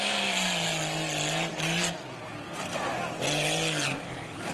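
1992 Jeep Cherokee's engine revving hard under heavy throttle. Its pitch falls and then holds, drops away about one and a half seconds in, and comes back in a second short burst of revs around three to three and a half seconds in.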